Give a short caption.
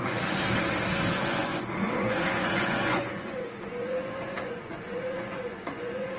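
Repaired Arçelik S6840 canister vacuum cleaner running, its motor note rising and dipping again and again.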